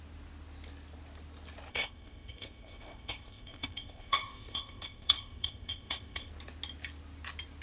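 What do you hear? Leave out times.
Chopsticks clicking and scraping against a bowl as the last of the noodles are scooped up and eaten: scattered light, irregular clinks through most of the stretch, over a faint steady low hum.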